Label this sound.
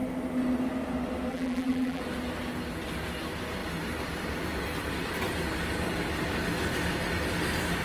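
freight train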